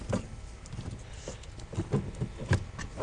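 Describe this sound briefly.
Black electrical tape being pulled off the roll and wound around a wiring harness connector: scattered short clicks and rustles of tape and wires being handled.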